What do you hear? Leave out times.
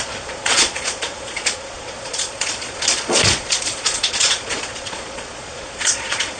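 Plastic vacuum-bag film being peeled off a cured composite tube and crumpled by hand, crinkling and crackling in irregular bursts.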